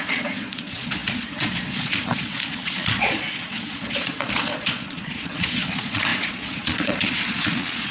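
Irregular light taps and pats from a baby's hands and knees on a foam play mat and wooden floor as it crawls, over a steady low hum.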